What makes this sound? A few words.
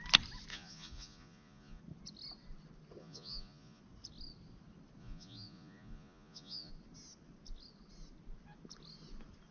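bird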